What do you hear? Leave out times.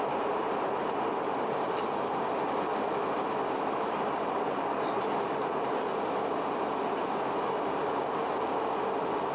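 Steady in-flight cabin noise of a Boeing 717 jetliner: an even, unbroken rush.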